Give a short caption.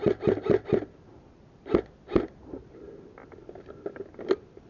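Airsoft rifle firing a quick string of single shots.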